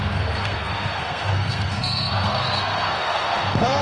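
Arena crowd noise at a basketball game, with a basketball being dribbled on the hardwood court. The crowd grows louder about halfway through.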